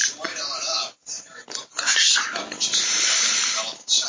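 Soft, whispered speech close to the microphone, in short broken phrases.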